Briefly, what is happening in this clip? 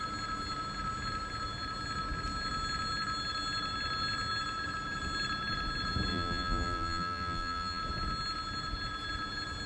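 Level-crossing warning bell ringing steadily and unbroken while the crossing is closed, over a low rumble.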